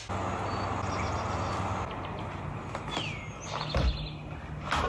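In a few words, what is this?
door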